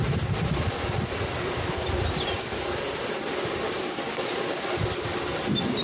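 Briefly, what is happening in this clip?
Open grassland ambience.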